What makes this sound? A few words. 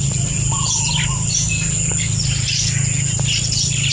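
birds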